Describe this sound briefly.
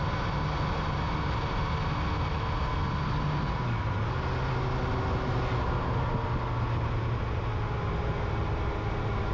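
Yamaha YZF-R1's carbureted inline-four engine running steadily under way, its note drifting slowly up and down in pitch.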